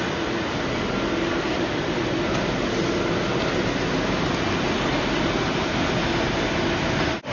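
Steady machinery noise of a plywood mill running, a continuous rumble with a faint hum, that drops out for an instant near the end.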